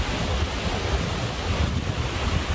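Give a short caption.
Ocean surf washing steadily, with wind buffeting the microphone and adding a low rumble.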